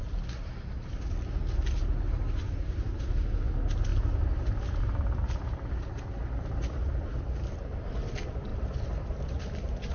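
Footsteps on leaf-strewn stone steps and a paved path, with dry leaves crunching underfoot in short irregular ticks, over a steady low rumble that swells for a few seconds near the middle.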